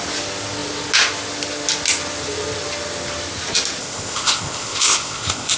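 A few sharp, light clicks and taps of kitchen utensils and steel dishes being handled, spaced irregularly, over a faint steady hum.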